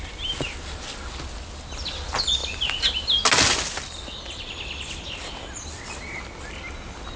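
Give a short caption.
Birds chirping in woodland, with scattered knocks and rustles from a tarp shelter and its wooden pole being taken down.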